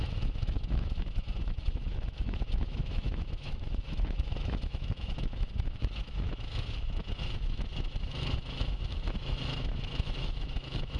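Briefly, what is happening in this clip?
Classic motorcycle running along the road at steady speed, its engine and road noise mixed with heavy wind rumble on the bike-mounted microphone.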